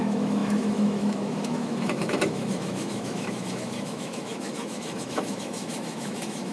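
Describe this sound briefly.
A toothbrush scrubbing oil onto the rubber window seals of a car door: a continuous rasping rub, broken by scattered light clicks and knocks.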